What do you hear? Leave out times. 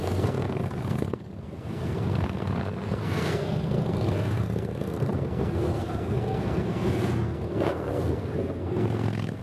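A procession of big cruiser and touring motorcycles, one of them a three-wheeled trike, riding past one after another with their engines running. The engine noise swells as each bike goes by.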